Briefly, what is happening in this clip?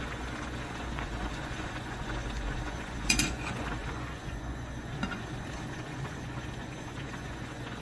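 Spicy gochujang sauce bubbling at a steady boil in a stainless steel pot.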